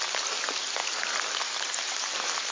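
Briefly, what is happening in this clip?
Steady rain falling on a reservoir's surface, an even hiss with scattered ticks of single drops.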